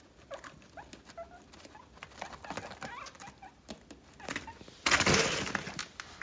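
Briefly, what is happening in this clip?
Two guinea pigs squabbling.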